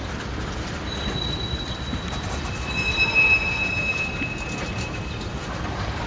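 Freight train of tank cars rolling slowly past, its steel wheels squealing in thin high tones over a steady rumble. One squeal starts about a second in, and a lower one takes over around the middle and fades near the end.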